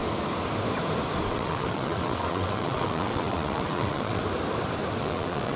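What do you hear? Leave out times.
Steady rushing of a clear, stony river flowing over a riffle.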